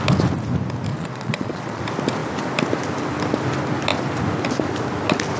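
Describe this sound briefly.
Footsteps of 10-inch-heeled Pleaser BEYOND-2020 platform boots on concrete.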